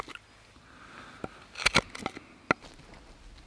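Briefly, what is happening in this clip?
Hand gouge cutting and scraping shavings out of a wooden bowl blank.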